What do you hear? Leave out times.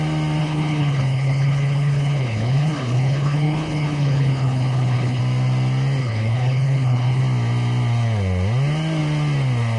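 Husqvarna 395 XP, a big 94 cc two-stroke chainsaw, running at full throttle as it cuts into a thick tree trunk.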